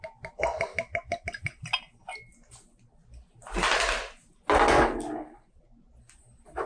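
Whiskey glugging out of a bottle neck into a tasting glass in quick gurgles, followed about three and a half seconds in by a short scrape and then a louder knock as the bottle is handled.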